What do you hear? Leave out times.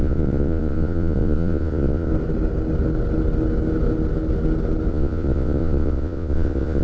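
Engine and propeller of a P&M Quik weight-shift flexwing microlight running at a steady cruise power, a constant drone, with rushing wind over the open cockpit.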